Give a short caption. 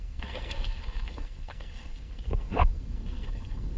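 Water sloshing and splashing against the side of a small plastic kayak, over a steady low rumble of wind on the microphone.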